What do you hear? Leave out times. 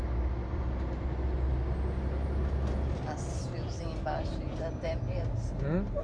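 Heavy truck engine running in the cab at low city speed.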